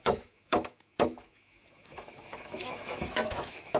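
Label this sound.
knife chopping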